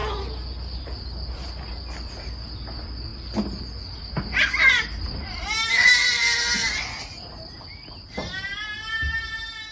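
Crickets chirring in a steady, high, unbroken tone, with a high wordless voice calling out three times, the last call drawn out near the end.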